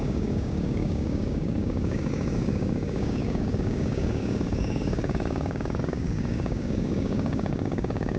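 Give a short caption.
A large pack of Royal Enfield motorcycles riding together, among them the rider's own Super Meteor 650 parallel-twin engine, heard as a steady, dense, loud rumble of engines.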